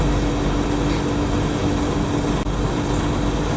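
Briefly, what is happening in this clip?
Steady mechanical drone: an even rumble with one constant humming tone, unchanging in level.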